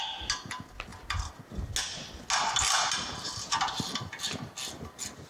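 Steel wrenches clicking and clinking on the bolts of a cast-iron forge-pot flange as the bolts are worked loose. A denser rasping run of clicks comes about two seconds in.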